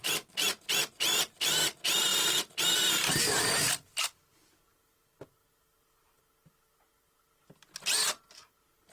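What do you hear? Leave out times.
Cordless drill with a paddle bit boring through a painted 3/4-inch bulkhead, three holes in three bouts. Each bout starts with short stop-start pulses of the trigger.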